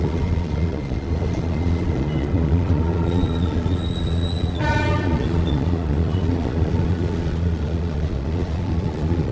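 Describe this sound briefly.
Indian Railways passenger coaches rolling past close by: a steady rumble of wheels on the rails.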